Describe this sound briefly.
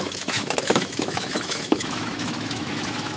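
Net hauling on a small fishing boat: a steady motor hum under many irregular clicks, knocks and clinks as the net and fish come over the net hauler and drop into a crate, with some water splashing.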